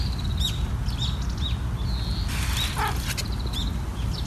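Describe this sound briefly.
Small birds chirping with many short, high calls scattered throughout, a few of them sweeping sharply downward, over a steady low background rumble.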